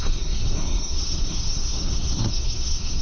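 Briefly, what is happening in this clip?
Old pickup's engine freshly started and idling steadily and smoothly, with a thin high whine over the low drone. It runs with no misfire now that its ignition system has been repaired and its exhaust leak fixed.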